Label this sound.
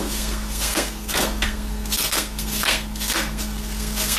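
bubble wrap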